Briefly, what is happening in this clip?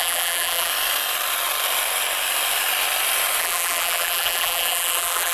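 Huter hedge trimmer running steadily as its reciprocating blades shear through thuja foliage, shaping the tree's top.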